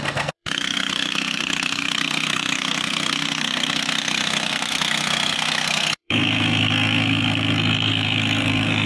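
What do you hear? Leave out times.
Antique farm tractor engines working under load while pulling a weight sled, in several clips joined by abrupt cuts.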